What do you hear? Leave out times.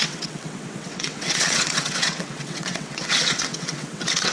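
Aluminium foil crinkling in a series of short rustling bursts as it is pulled open and folded back from a baking tray.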